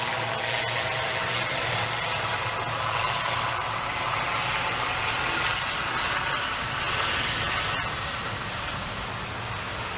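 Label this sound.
turboprop engine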